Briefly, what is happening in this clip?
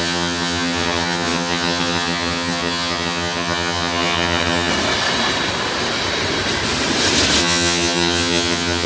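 Freight cars of a mixed manifest train rolling past.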